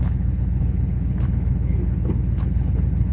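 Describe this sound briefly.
Chevrolet K1500 pickup idling steadily, heard from inside the cab.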